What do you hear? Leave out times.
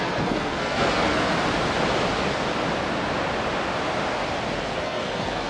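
Small waves breaking and washing up a sandy beach.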